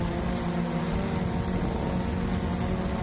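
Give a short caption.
Hubsan H109S drone's motors and propellers whining steadily in flight, heard from the drone's onboard camera.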